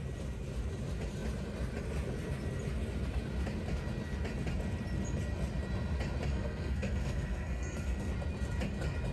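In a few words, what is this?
freight train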